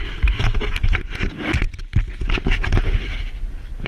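Irregular knocks, scrapes and wind buffeting from a handheld GoPro camera being jostled and swung around.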